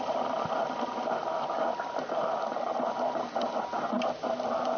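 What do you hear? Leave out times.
Underwater sound picked up by a camera in a waterproof housing: a steady crackling hiss full of small clicks.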